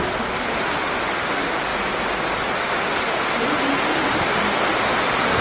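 Heavy rain pouring down, a steady hiss.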